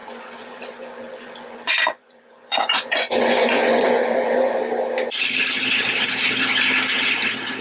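Hot cooking water being poured off a skillet of instant ramen, held back by a glass lid, with a steady splashing hiss from about five seconds in. A few sharp knocks of a utensil or the lid against the pan come before it.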